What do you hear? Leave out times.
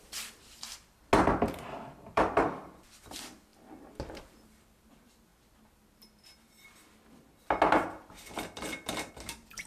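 Kitchen handling: a few sharp knocks of cookware.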